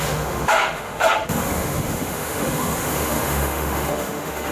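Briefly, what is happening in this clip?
City street traffic noise with car engines running.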